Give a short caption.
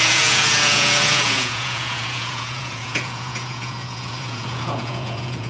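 Angle grinder cutting into a Mustang's rear bumper valance in two passes.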